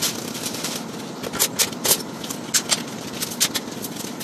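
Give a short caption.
Handling noise.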